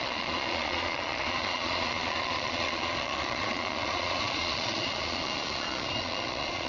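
Airbus A321's twin jet engines running at taxi thrust as the airliner rolls along the taxiway: a steady whine with several held tones over a continuous rush.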